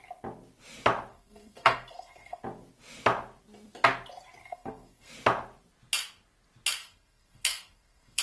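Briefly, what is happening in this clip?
Glass tumblers being knocked and set down on a tabletop.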